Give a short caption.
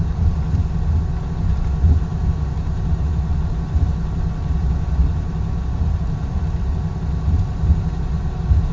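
Cummins ISX12 diesel engine of a 2017 MCI D4500CT coach running at a steady speed: a low, even rumble with no change in pitch.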